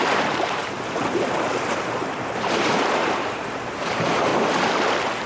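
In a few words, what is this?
waves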